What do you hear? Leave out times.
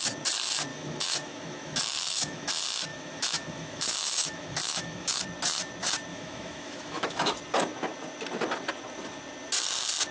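MIG welder laying short tack and stitch welds on sheet steel.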